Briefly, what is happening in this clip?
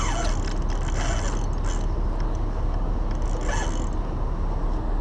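Spinning reel clicking and ratcheting while a hooked fish is played on a hard-bent rod.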